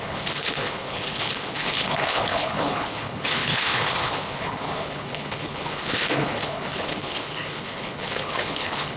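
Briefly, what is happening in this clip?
Plastic cling film crinkling and rustling as hands wrap and press a lump of soft dough, faint, with scattered sharper crackles.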